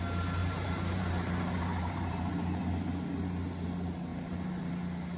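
Class 158 diesel multiple unit moving away along the platform, its diesel engine giving a steady low hum that slowly fades.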